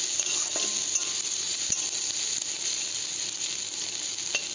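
Chopped onions and cumin seeds sizzling in hot oil in a metal kadai, with a steady hiss. A metal spatula stirs them, scraping and tapping the pan a few times.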